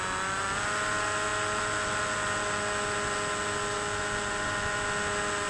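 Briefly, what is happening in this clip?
Electric motor and propeller of a radio-controlled FPV plane whining as it flies, heard from the onboard camera.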